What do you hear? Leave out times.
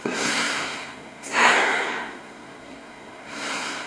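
A woman breathing audibly and sniffing, a few separate breaths in a row with the last one the loudest, while she is close to tears.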